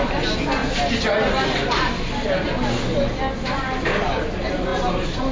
Köln Mülheim, Keupstr. - Kilim restaurant
Köln Mülheim, Keupstr., Kilim restaurant revisited, same dinner as always...
(Sony PCM D50, OKM2)